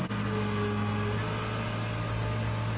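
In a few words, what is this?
boat hoist engine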